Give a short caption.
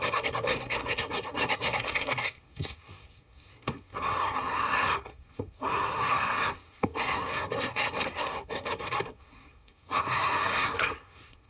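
A coin scratching the coating off a scratch-off lottery ticket, in runs of quick rubbing strokes with short pauses between them, with a few sharp clicks.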